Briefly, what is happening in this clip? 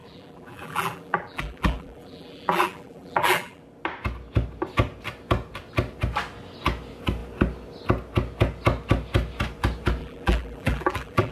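Chef's knife chopping fresh herbs on a plastic cutting board.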